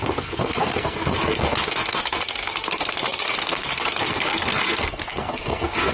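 Crinkly plastic packaging crackling and rustling as a toy is pulled from its bag and box, with a fast run of dense clicks in the middle.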